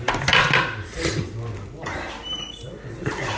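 Two sharp clicks of hard things knocking together at a meal table about half a second in, followed by softer scattered clinks and rustles over a low steady room hum.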